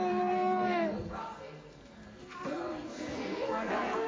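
A person's voice holding one loud, steady call for about a second at the start, then group chatter.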